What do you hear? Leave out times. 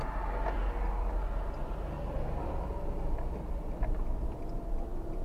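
Car engines running over a steady low rumble.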